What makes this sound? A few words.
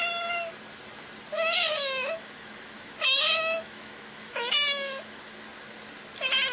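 cat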